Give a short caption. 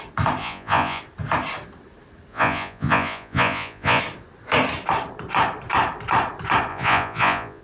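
Kitchen knife cutting raw potato slices into sticks on a wooden cutting board.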